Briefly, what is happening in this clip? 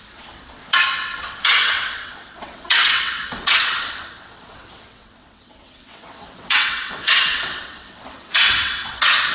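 Wooden jo staffs clacking together in a partnered kata.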